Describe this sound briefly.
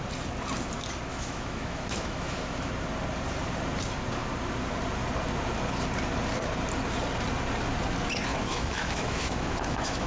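Steady air-conditioning noise that grows slowly louder, with scattered clicks and scrapes of a fillet knife on a plastic cutting board as a snapper is filleted.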